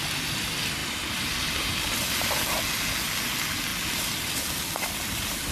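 Steady rushing hiss of a Coleman Fyrepower gas camping stove burning under a pan, with a light click of the fork against the pan about five seconds in.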